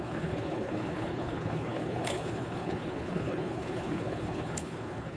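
Steady mechanical background hum of a large workshop, with two faint light clicks about two seconds in and near the end.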